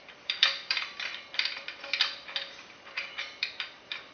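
Metal fittings of a CO2 regulator and its brass bubble counter being twisted together by hand: an irregular run of short metallic clicks and scrapes.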